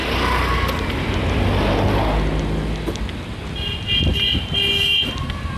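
Motor scooter passing close with its engine running over low road-traffic rumble; about three and a half seconds in, a vehicle horn beeps twice in quick succession.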